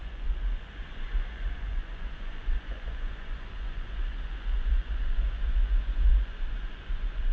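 Wind rushing over the microphone of a bicycle-mounted camera while riding, with uneven low buffeting gusts that grow stronger partway through over a steady hiss.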